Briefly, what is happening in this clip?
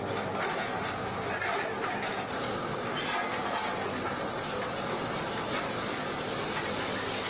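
Hydraulic demolition excavator working.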